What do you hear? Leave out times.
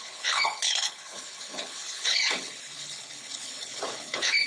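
Metal spoon clinking and scraping against a bowl and a non-stick wok while chicken is stirred in a spice paste with a wooden spatula. It is a string of separate clinks and scrapes.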